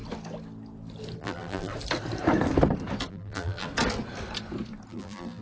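Halibut being hauled over the side of an aluminum skiff and handled on its deck: a run of irregular knocks, thumps and clatters, loudest about two and a half seconds in. A steady low hum sounds at first and stops after about a second and a half.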